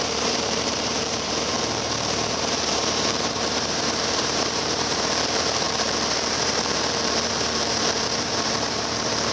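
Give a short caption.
Steady drone of a Piper Cherokee Arrow's single piston engine and propeller in flight, heard from inside the cockpit, with a constant hiss over it.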